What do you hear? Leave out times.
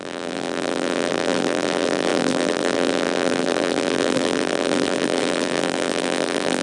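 Small gasoline engine driving the recirculating highbanker's water pump, running steadily with its freshly rebuilt carburetor, along with the rush of water through the plastic cyclone.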